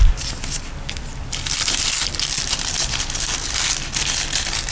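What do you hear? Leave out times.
White paper wrapping being unfolded, crinkled and torn open by hand.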